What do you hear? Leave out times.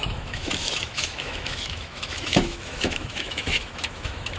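Adhesive tape being pulled off its roll and pressed into place by hand: irregular crackling and rattling.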